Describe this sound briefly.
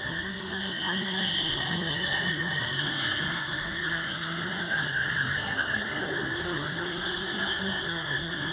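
Car tyres squealing in a smoky burnout, the engine held at high revs.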